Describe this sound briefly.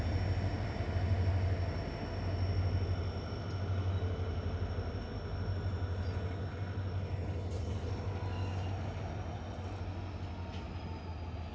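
Slow-moving freight train of covered wagons: a steady low locomotive rumble and the rolling of the wagons.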